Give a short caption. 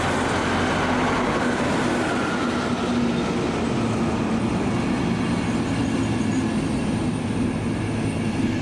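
Two DB Class 218 diesel-hydraulic locomotives running in tandem past at low speed as an Intercity train pulls into the station.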